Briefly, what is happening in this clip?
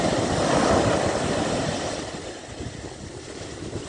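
Surf breaking on a sandy beach.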